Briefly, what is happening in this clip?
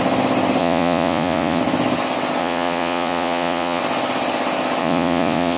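MultiPro Expert twin-cylinder piston air compressor running steadily, its motor and pump holding an even hum while it pumps air into the tank for a plasma cutter.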